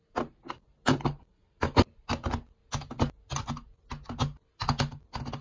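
White plastic bead storage cases clacking as they are handled and stacked one on another: about nine short clattering knocks, some in quick pairs.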